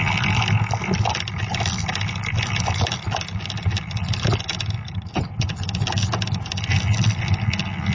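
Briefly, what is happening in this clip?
Fat bike riding over a snow-packed trail: the wide tyres rolling over snow under a steady low rumble, with frequent clicks, knocks and rattles as the bike jolts over bumps.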